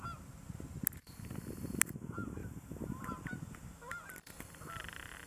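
Canada geese honking in flight, a string of short honks about once a second over a low rumble.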